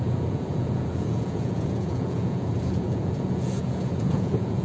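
A car's engine running at low revs as the car reverses slowly, heard from inside the cabin as a steady low rumble.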